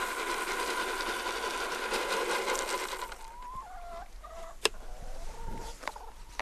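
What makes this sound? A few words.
chicken feed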